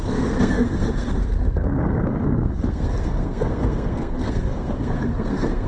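Wind buffeting the microphone at the open door of a moving passenger train, over the train's steady running noise.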